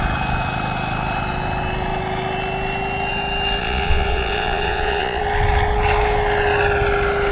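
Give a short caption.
Electric FMS F4U Corsair RC model, its brushless motor driving a four-bladed 18x11 propeller, droning as it flies past.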